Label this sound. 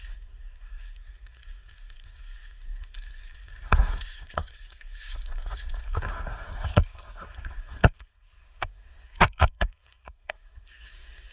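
skis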